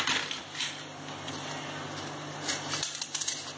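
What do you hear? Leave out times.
Red onion being chopped by hand with a small knife, held in the fingers over a ceramic dish: irregular crisp crunching cuts, each one short.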